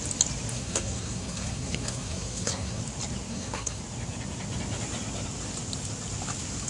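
Border collies panting after drinking, with a few scattered soft clicks over a steady low background hum.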